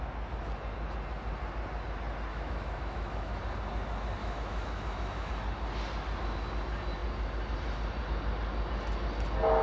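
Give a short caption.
Approaching diesel freight locomotives, a steady rumble growing slowly louder.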